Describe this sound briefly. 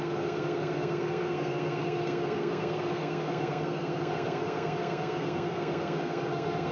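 Deutz-Fahr 9340 TTV tractor heard from inside its cab while working under load pulling a high-speed disc.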